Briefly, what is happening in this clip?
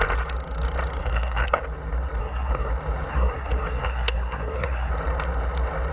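Riding noise from a road bike rolling along a paved path: a loud, steady low rumble of wind on the handlebar-mounted camera and tyres on the asphalt, with scattered small clicks and rattles.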